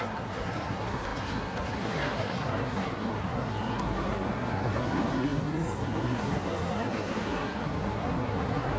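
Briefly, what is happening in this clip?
Heavy diesel demolition machinery running, its engine pitch rising and falling over a steady wash of noise, with a few short knocks.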